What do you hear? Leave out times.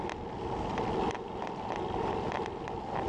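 Road bike rolling fast on rough, cracked asphalt, heard from a handlebar-mounted camera: a steady tyre and road rumble with wind, shot through with frequent rattles and clicks from bumps in the surface.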